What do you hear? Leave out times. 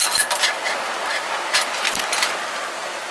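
Scattered light metallic clicks and clinks, in short bursts, from anodised aluminium hose-end fittings being handled, screwed together and tightened with a spanner on braided oil-cooler hose.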